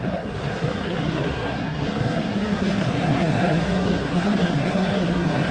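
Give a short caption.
Several quarter-midget flat karts with single-cylinder four-stroke OHV clone engines running at low speed under caution, a steady engine drone.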